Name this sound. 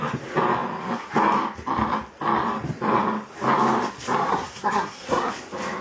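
animal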